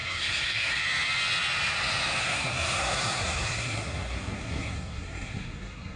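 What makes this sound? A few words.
jet airliner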